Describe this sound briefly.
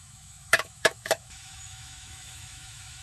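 Small electric coffee grinder running.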